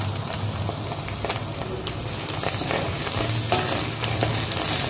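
Dried omena (tiny sardine-like fish) and sliced onions sizzling as they fry over medium-high heat in a metal pot, stirred with a wooden spoon that scrapes and clicks against the pot. The sizzle grows louder about halfway through.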